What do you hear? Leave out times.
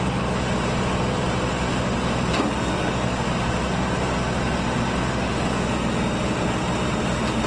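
Massey Ferguson 1250 compact tractor's 34 hp Iseki diesel engine running steadily as the tractor is driven.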